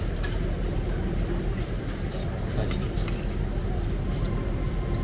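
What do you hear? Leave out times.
Bus terminal ambience.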